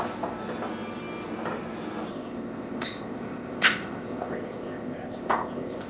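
A metal kitchen utensil scraping and clinking against a mixing bowl as butter is worked into flour for biscuit dough, with soft taps throughout and two sharp clinks about three and four seconds in, the second the loudest.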